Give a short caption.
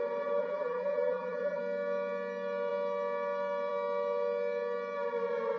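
A siren wailing on one steady pitch.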